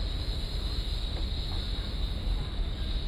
Power Station of Art, Shanghai - Construction site sounds
Standing on the top floor of the museum platform, Construction site sounds, Binaural recording, Zoom H6+ Soundman OKM II
Huangpu, Shanghai, China, December 2013